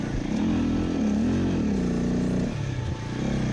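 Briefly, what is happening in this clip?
KTM enduro motorcycle engine, heard on board, revving up and down in repeated swells as the bike is ridden along a snowy trail.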